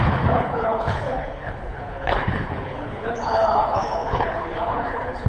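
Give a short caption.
Indoor football being played in a sports hall: the ball is kicked and bounces on the hall floor in repeated thuds that echo off the walls, mixed with players' calls and shouts.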